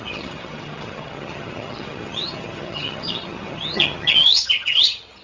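Northern cardinal singing: scattered short, high chirps, then about three and a half seconds in two loud, sweeping whistled notes that cut off suddenly.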